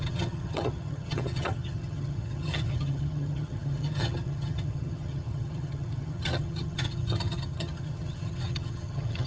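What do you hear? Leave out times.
Scattered clacks and knocks of concrete roof tiles being handled and set down, with footsteps on the tiles, over a faint steady low hum.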